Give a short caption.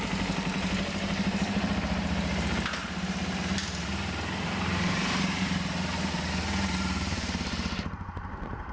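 2009 Kawasaki Ninja 250R's 249 cc parallel-twin engine running steadily, with a few brief dips in level.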